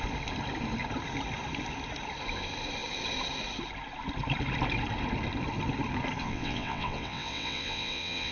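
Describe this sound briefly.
Scuba regulator breathing heard underwater.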